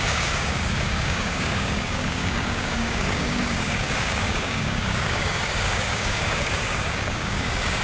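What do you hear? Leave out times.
Small waves washing onto a sandy beach in a steady wash with gentle surges, under a constant low rumble of wind on the microphone.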